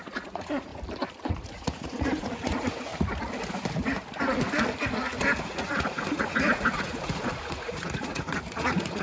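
A flock of domestic ducks quacking and splashing as they bathe in a rain puddle. The chatter grows louder and busier from about a second in.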